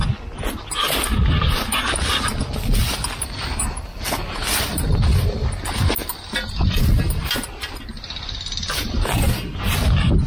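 Footsteps swishing through grass, with rustle and irregular low thumps from handling of a handheld camera held by someone walking.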